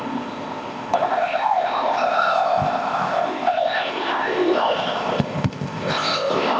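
Footballers shouting to each other on the pitch, with no crowd noise. Partway through, a single sharp thud of a ball being struck hard stands out as the loudest sound.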